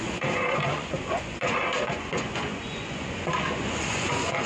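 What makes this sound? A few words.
ladle stirring pot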